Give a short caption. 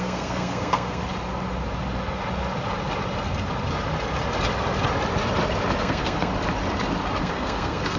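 Ex-Dresden Tatra T4D tram running along street track.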